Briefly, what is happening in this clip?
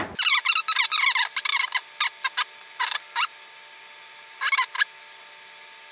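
Sped-up audio.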